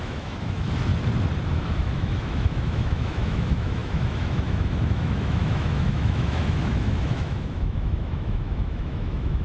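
North Sea surf breaking and washing on the shore, with wind rumbling on the microphone. The higher hiss of the surf thins about seven and a half seconds in.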